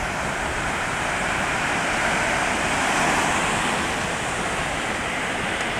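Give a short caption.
Atlantic surf breaking on a sandy beach at high spring tide: a steady wash of waves.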